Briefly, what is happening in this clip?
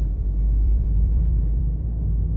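Steady low rumble of a moving car heard from inside the cabin: engine and road noise, with a few faint clicks.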